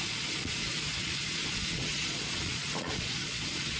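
Chopped onions and tomatoes sizzling in hot oil in a nonstick frying pan as a wooden spatula stirs them, with two light knocks of the spatula against the pan.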